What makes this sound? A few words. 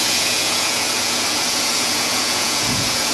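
belt sander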